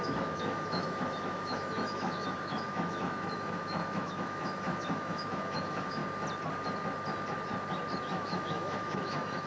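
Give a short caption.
Class 52 steam locomotive 52 8154 working a train, its exhaust chuffing in a steady beat that grows louder as it approaches, with rail noise from the coaches.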